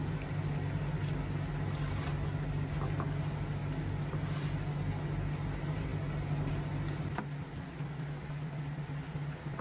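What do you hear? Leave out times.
Steady low mechanical hum, like a motor or fan running, with a few faint clicks.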